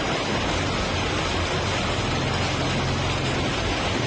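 Steady rain falling on a leafy tree, an even hiss with no separate drops standing out.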